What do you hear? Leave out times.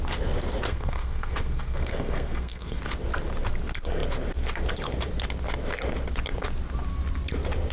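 Close-miked chewing of mouthfuls of khichdi and meat eaten by hand: a continuous run of wet lip-smacks and mouth clicks, over a steady low hum.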